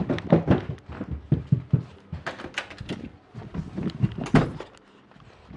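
Footsteps thudding down carpeted stairs, a string of irregular thumps and knocks that stops about four and a half seconds in.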